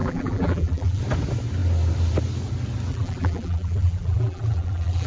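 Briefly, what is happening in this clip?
Motorboat running at speed offshore: a steady low engine drone under rushing water and spray along the hull, with wind buffeting the microphone.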